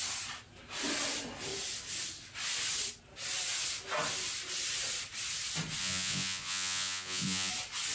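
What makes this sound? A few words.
paint applicator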